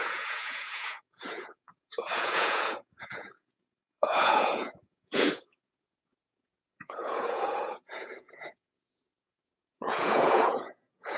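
A man breathing hard in short forceful breaths while doing resistance-band back rows, a breath every second or two with brief silent pauses between.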